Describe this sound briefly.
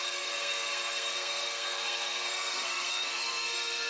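Airfix working jet engine model kit's small electric motor running flat out on 9 volts, spinning the fan and turbine stages with a steady whir made of several tones.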